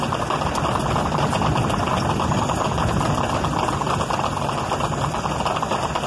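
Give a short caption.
Steady rain falling during a thunderstorm, a dense patter of drops.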